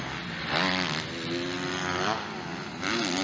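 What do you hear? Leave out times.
Dirt bike engines revving hard on a motocross track, the pitch climbing and dropping again and again as riders accelerate, shift and back off.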